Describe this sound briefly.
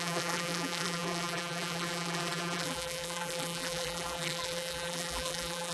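Electric power tool running against a work surface: a steady motor hum under loud, rough abrasive noise.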